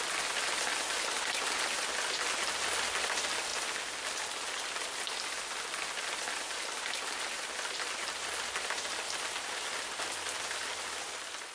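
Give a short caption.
Waterfall: a steady, even rush of falling water, growing slightly quieter over time.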